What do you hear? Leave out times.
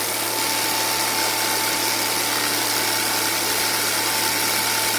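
Film projector running: a steady mechanical whir and clatter from its motor and film transport, with a low hum and a steady high tone underneath, unchanging throughout.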